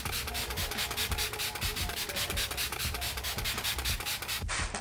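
Make Up For Ever Mist and Fix setting spray pump bottle sprayed over and over in quick succession: a fast, even run of short spritzes.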